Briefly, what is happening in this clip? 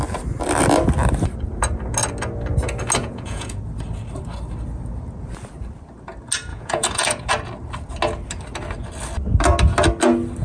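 Handling noises as a rubber knee pad is pressed and rubbed onto a JAWA motorcycle's painted steel fuel tank and its fastener is worked with a socket tool: irregular scrapes and rubs with scattered sharp clicks.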